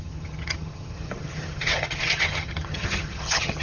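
Hands rummaging through a container of small scrap glass pieces: a faint click under a second in, then a stretch of light rattling and clinking in the second half, with one sharper clink near the end.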